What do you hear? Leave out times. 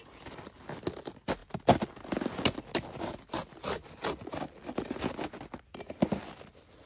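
Hatchet blade chopping and scraping into a crust of frozen snow to cut out a slab.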